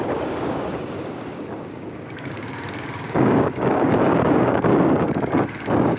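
Steady rush of wind and road noise from a moving vehicle. From about three seconds in, heavy wind buffets the microphone in loud gusts, with short dips between them.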